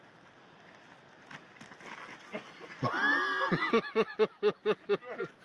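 Several men breaking into loud laughter about three seconds in: a high whooping laugh, then a rapid run of ha-ha pulses, about four a second.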